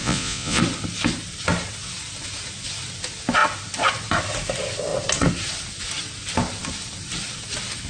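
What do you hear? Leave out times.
Mashed sweet potato frying in ghee in a nonstick pan, pressed and stirred with a spatula: a soft sizzle under irregular scrapes and taps of the spatula against the pan.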